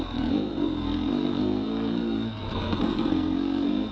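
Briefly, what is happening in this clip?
The two-stroke single-cylinder engine of a 2018 Husqvarna TX300 dirt bike under way, its pitch rising and falling with constant throttle changes. Brief knocks and clatter come from the bike over rough ground.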